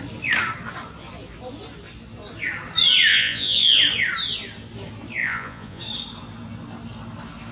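Birds calling: rapid high chirps, each a quick falling sweep, coming in a dense cluster about two and a half to three and a half seconds in with scattered single chirps before and after.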